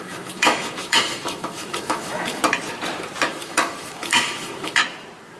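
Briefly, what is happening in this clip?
Hand tools clicking and clinking against the bolts and brackets of a steel-wire bicycle basket as it is tightened: about ten light, irregular metallic clicks.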